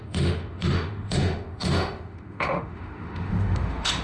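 Hammer blows on a deep-well socket driving a new, oversized wheel stud into a drilled-out hub: five sharp metallic strikes about half a second apart with a brief ring, then two more, farther apart.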